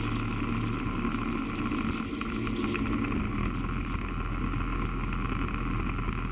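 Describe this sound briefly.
A vehicle's engine running steadily at road speed, heard close with road and wind noise; its pitch shifts a few times as speed changes.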